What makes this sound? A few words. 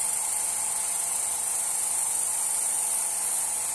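belt sharpener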